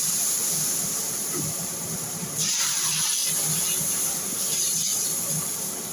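Thin rice-flour and gram-flour dosa batter sizzling as it is poured onto a hot tawa. The hiss is loudest at the first pour, fades, and surges again a little over two seconds in with a second pour, then dies down as the batter is spread.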